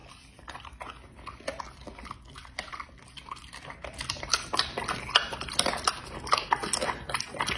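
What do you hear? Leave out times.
Dog chewing and biting raw meat.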